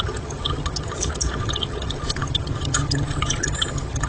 Unnamed Road, Harku, Harju maakond, Eesti - Drainage crossing the health trail.
Drainage crossing the health trail. Bicycles and joggers passing by. Recorder: Zoom H6, MSH-6 mic capsule
30 September